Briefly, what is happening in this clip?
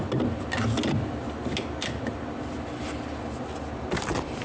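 Hand work on a hydraulic spool valve: scattered small metal clicks and knocks.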